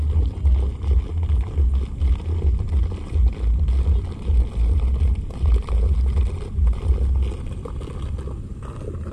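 Heavy, uneven low rumble of wind buffeting the microphone, easing near the end, over a steady hiss. A small wooden motorboat is passing under power.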